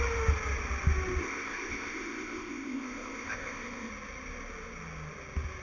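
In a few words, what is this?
go-kart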